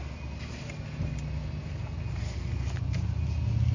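Low, steady rumble of a motor vehicle's engine that grows louder from about a second in, with a few light clicks and rustles of hands working among hoses and wiring.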